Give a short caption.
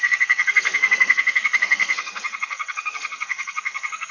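Golden poison frogs (Phyllobates terribilis) giving their advertisement call.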